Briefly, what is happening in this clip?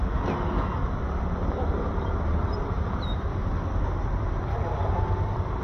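Traffic on a rain-wet road: a steady rumble of passing vehicles with the hiss of tyres on wet pavement and falling rain.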